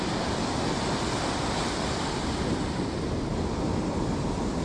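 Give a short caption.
Ocean surf breaking on the beach: a steady rush of noise.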